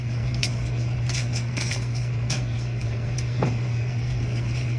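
Steady low hum, with faint light clicks and small handling noises scattered over it.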